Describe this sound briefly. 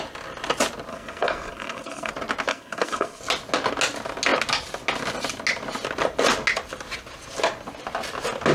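A toy's clear plastic blister pack being prised off its cardboard backing card by hand, crinkling and crackling in irregular sharp clicks and snaps.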